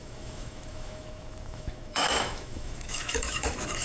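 A utensil clinks sharply against a mixing bowl about two seconds in, then irregular clicking and scraping of stirring in the bowl as spices and salt are mixed into the wet batter.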